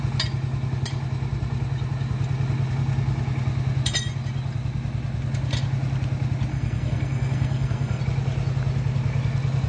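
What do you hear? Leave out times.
An engine idles steadily, with sharp metallic clinks now and then as a pipe wrench knocks against a steel soil-sampling tube.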